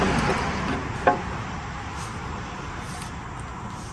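Steady background noise with one short clink about a second in, as a part is handled on the engine during the valve cover fitting.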